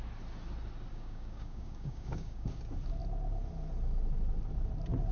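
Car engine and road rumble heard from inside the cabin, steady and low, with a few short knocks and a faint steady tone coming in about three seconds in.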